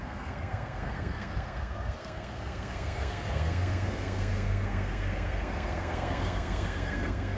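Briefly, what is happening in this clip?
Road traffic passing close by: cars going past with a steady low rumble and tyre noise.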